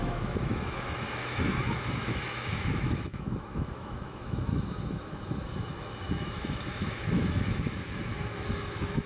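Jet engines of a Boeing 767-300 freighter running as it rolls along the runway: an uneven low rumble, with a steady high whine coming in during the latter part.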